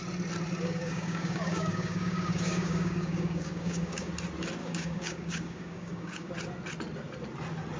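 Toothbrush bristles scrubbing a thinner-wet circuit board: a run of quick scratchy strokes, several a second, from about two seconds in. A steady low hum sits underneath.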